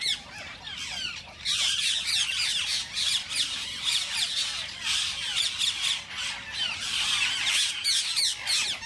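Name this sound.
parakeet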